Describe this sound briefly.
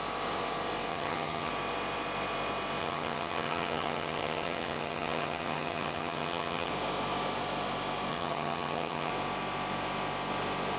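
Blown film extrusion line running.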